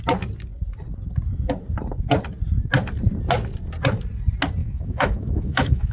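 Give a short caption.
Small mason's pick (tisheh) chipping old cement mortar off a roof edge.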